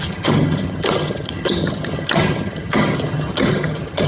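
Thick clay-filled slime being kneaded and squeezed by hand, giving sharp wet pops and squelches as air pockets burst, about seven in a steady rhythm a little over half a second apart.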